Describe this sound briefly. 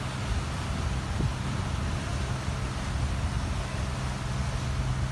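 Motorboat engine running steadily at speed, a constant low drone, under the rushing hiss of the wake and wind.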